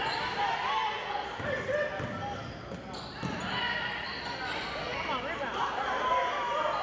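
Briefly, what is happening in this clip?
Basketball game sounds in an echoing gym: the ball bouncing on the hardwood, sneakers squeaking, and players and spectators calling out indistinctly.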